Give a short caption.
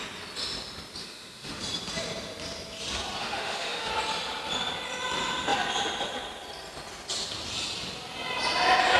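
A basketball dribbled and bouncing on a wooden parquet court, repeated short knocks, with players' voices calling out in the hall.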